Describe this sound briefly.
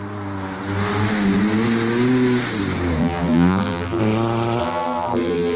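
Nissan Sunny rally car's four-cylinder engine revving hard under acceleration.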